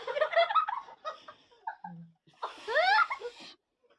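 People laughing loudly in shrill, rapid, rising peals, in two bouts: one at the start and another about two and a half seconds in, which stops just before the end.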